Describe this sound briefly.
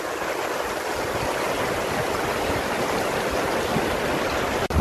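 Shallow stream flowing, a steady rushing babble of water.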